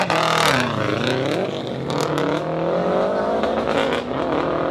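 Race cars launching from a standing start and accelerating hard away. The engine pitch dips and comes back up about a second in, then climbs steadily. One of the cars is a Subaru STI.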